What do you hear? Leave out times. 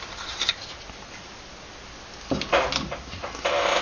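Plastic LED bulb housing and lamp socket being handled and screwed together: irregular rubbing, scraping and small clicks.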